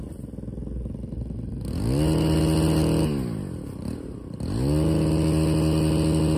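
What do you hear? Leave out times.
Small gas engine of a pole saw being throttled up and down in about ten bursts, its pitch climbing as it revs to cut and falling back to idle between cuts.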